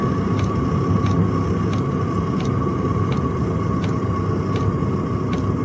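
Chinese diesel parking heater running steadily: a low combustion and fan rumble with a steady whine on top, and a faint tick about every 0.7 s. The heater is in thermostat mode, its fan turned down because the external temperature sensor still reads warm.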